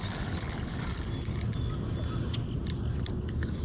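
Outdoor ambience: a steady low background rumble with scattered faint clicks, and a brief high chirp about three seconds in.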